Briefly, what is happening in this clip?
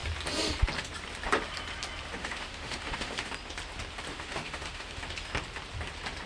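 Steady rain falling and pattering on surfaces as a dense, even patter of drops.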